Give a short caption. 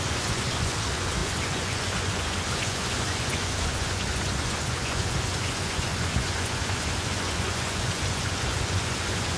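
Steady rain falling on broad leaves, a dense even hiss of countless drops, with a steady low rumble underneath.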